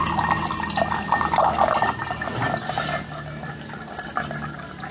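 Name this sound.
water pouring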